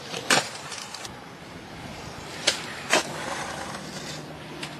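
Skateboard on concrete: two pairs of sharp clacks, one at the start and another nearly three seconds in, with the wheels rolling on the pavement in between.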